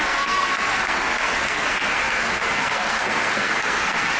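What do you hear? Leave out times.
Large concert audience applauding, a dense, steady clapping that holds at an even level throughout.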